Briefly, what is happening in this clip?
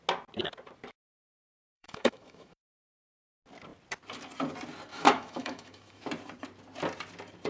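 Irregular clicks, knocks and rubbing of a black plastic shroud and its screws being worked loose and pulled out of an RV furnace's access bay.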